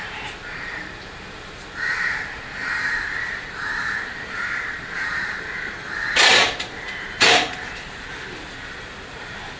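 A crow cawing twice, two loud, harsh caws about a second apart, over fainter calls repeating about once a second.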